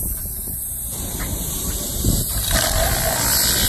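Refrigeration vacuum pump running steadily, a mechanical hum with hiss, as it evacuates the newly installed refrigerant lines. The sound gets brighter a little under three seconds in.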